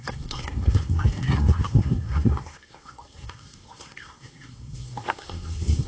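A metal spoon stirring a homemade liquid fertilizer of rice-washing water in a plastic tub: sloshing with small clicks of the spoon. It eases off about halfway through and picks up again near the end.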